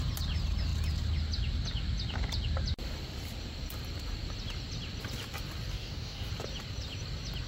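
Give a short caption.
Chili peppers being snapped off their plants by hand: scattered small snaps and leaf rustles over a steady high insect buzz.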